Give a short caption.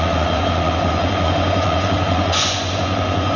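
WDP4-class diesel locomotive's two-stroke V16 engine running with a steady low throb, with several short hisses of released air.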